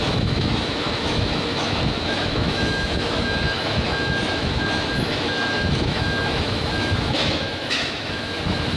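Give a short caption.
Steady din of factory machinery on a metal-processing shop floor, with a constant high whine running through it and a few sharp metallic knocks.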